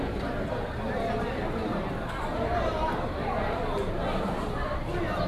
埔里魚市場, Puli Township - night market
night market, Many people are dining
Puli Township, Nantou County, Taiwan, 12 November 2016